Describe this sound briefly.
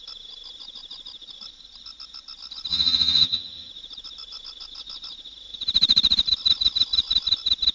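Crickets singing: a steady high trill underneath.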